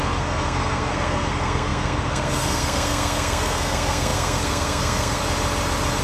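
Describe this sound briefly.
County tractor's diesel engine running steadily.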